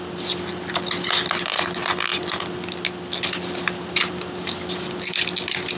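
Folded origami paper units being handled and tucked into one another's pockets: irregular small crinkles, rustles and taps of stiff paper.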